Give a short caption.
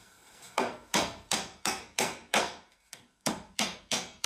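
Claw hammer driving small nails into a wooden nesting box.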